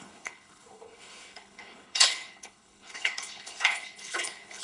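Steel parts of a shop crane clinking and knocking as the hydraulic cylinder is worked into its mounting bracket: a string of sharp metallic clanks, the loudest about two seconds in, some ringing briefly.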